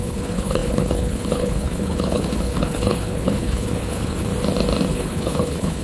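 Domestic cat purring softly and steadily.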